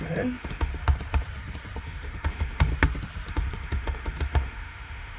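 Typing on a computer keyboard: a quick, irregular run of key clicks, with one louder keystroke near the end.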